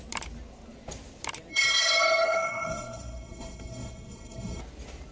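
An EMU local train passing close by with a steady low rumble and a few sharp clicks. About one and a half seconds in, a single loud metallic clang rings out like a struck bell and fades away over about a second and a half.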